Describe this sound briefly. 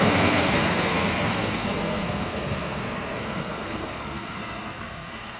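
Kintetsu electric train running along the station platform, its noise fading steadily as it moves away.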